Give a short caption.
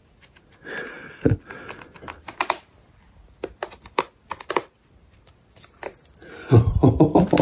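A cat's claws scratching and catching on a carpet-covered scratching post while it grabs at a ribboned wand toy, giving scattered scratches, rustles and light clicks.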